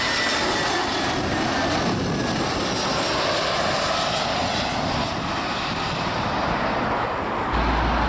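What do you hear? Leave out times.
Jet airliner engines, heard across several spliced clips of aircraft on approach and climbing out.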